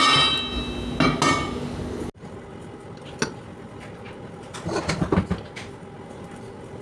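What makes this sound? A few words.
pot and spoon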